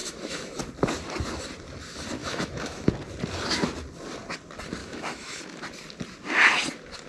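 Irregular scuffs and scrapes of shoes on sandstone and sand as a person clambers up rock, with a louder scrape about six and a half seconds in.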